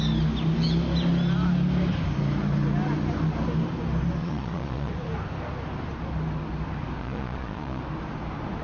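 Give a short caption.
City street ambience: traffic running on the street beside the plaza.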